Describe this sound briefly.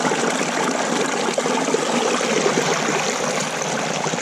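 Water running steadily through a Dragonfly gold sluice box, washing over its expanded-metal riffles as gravel is slowly fed in.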